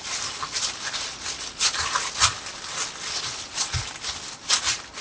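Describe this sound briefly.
Disposable plastic gloves crinkling and rustling in many short scrapes as gloved hands press and roll strands of rice-cake dough together on a silicone mat.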